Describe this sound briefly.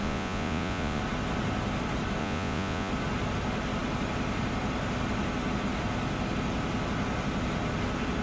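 John Deere 9520RX tracked tractor's diesel engine running steadily, a constant drone with no change in pitch or level.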